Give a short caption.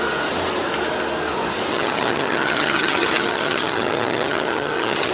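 Bissell vacuum cleaner running over a rug with its brushroll.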